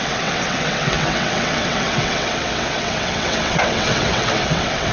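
Vehicle engine idling steadily under a low hiss, with one sharp click a little under four seconds in.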